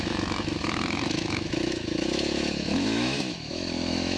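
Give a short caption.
Dirt bike engine running under throttle from the rider's own bike.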